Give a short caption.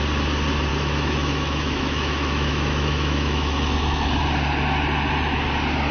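Diesel engine of a railway utility track vehicle (UTV) running steadily under load, with a higher whine that rises and falls in pitch a few times as it works its rail-handling crane.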